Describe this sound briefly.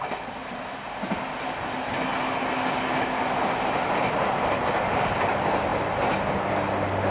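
JNR 485-series bonnet-nose limited express electric train passing at speed.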